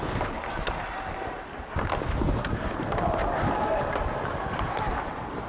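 Ice hockey goalmouth scramble heard close-up on a goalie's body mic: skate blades scraping and carving the ice, with many sharp clicks and knocks of sticks, puck and pads, busiest from about one and a half seconds in.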